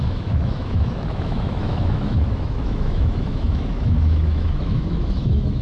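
Car driving slowly past over a cobblestone street, its tyres rumbling on the stones, with irregular low thumps throughout.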